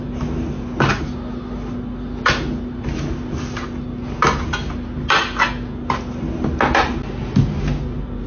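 A metal fork clacking and scraping against metal baking pans as raw chicken drumsticks are turned over: a string of irregular sharp clicks, loudest from about four seconds in, over a steady low hum.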